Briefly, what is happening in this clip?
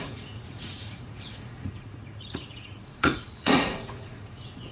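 Hammer blows on the bent steering arm of a Countax C300 lawn tractor, clamped in a bench vise, to straighten it.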